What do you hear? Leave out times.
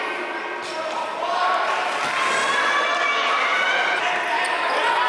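Basketball dribbled on a hardwood gym floor under the echoing, overlapping voices of players and spectators.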